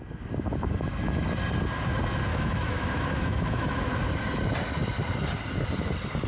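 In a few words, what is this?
freight train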